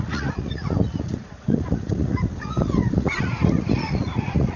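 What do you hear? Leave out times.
A flock of gulls squabbling over food.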